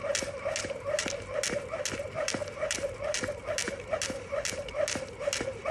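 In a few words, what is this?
jump rope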